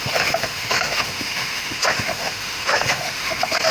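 A spoon scraping and knocking irregularly against a stainless steel pot while pieces of houbara bustard, onions and masala are stir-fried in oil, with a sizzle underneath.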